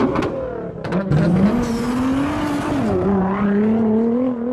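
Sports car engine revving, its pitch climbing, dropping about three seconds in and climbing again, with a high tyre-squeal hiss over it, as in a burnout. A few sharp clicks come right at the start.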